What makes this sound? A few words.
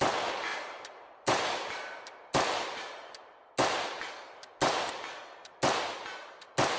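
rifle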